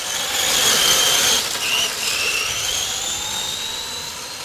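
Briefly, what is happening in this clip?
1/10 scale HPI drift RC car's motor whining as it is driven about, rising and falling in pitch with speed.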